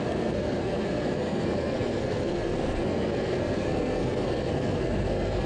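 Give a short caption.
Steady in-cabin rumble of a car driving slowly on a wet road in the rain.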